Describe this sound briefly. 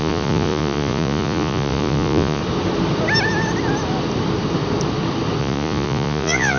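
Steady road and engine noise inside a moving car.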